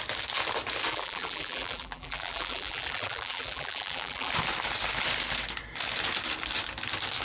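Crinkling and rustling of packaging as a bundle of craft supplies is unpacked and handled, with short lulls about two seconds in and again near six seconds.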